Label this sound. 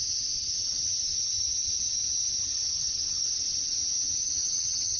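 insects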